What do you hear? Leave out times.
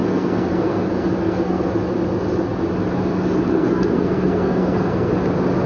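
Steady mechanical drone of a diesel Freightliner M2 party bus running, heard inside its passenger cabin.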